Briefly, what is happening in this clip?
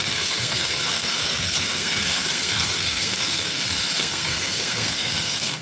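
Running water.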